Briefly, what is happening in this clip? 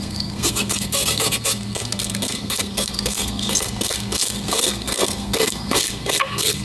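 A horse curry comb scraping the scales off a whole bluegill on a wooden cutting board, in rapid rasping strokes. A few scrapes come early.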